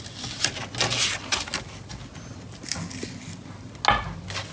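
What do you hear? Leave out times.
Handling of a small plastic jar of embossing powder and of paper.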